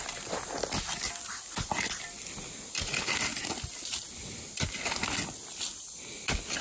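A short-handled hand digging tool chopping into packed dirt and clay: about seven sharp strikes at uneven intervals.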